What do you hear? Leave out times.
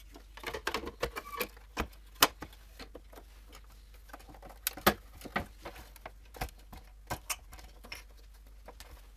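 Plastic headlight housing parts being handled and fitted together by hand: scattered clicks, taps and light rattles of hard plastic.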